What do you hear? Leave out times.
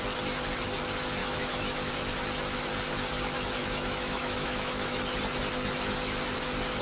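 Steady hiss with a constant hum.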